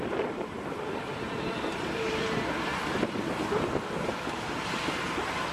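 Wind buffeting the microphone over the steady running of a Kubota tractor engine pulling a mini train past.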